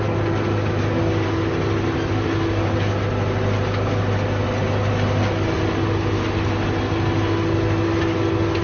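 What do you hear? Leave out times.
Farm tractor engine running steadily, heard from inside the cab, with a constant low hum while the tractor pulls a hiller along the crop rows.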